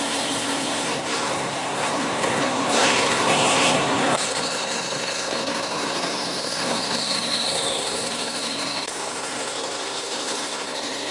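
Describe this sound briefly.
Power tools working wood, in several stretches that change abruptly from one to the next.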